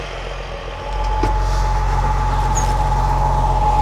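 Ford TW-35 tractor's six-cylinder diesel engine running steadily, with a steady high whine over it from about a second in.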